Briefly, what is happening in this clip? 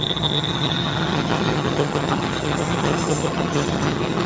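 Freight train cars rolling past, a steady rumble and clatter of wheels on rail.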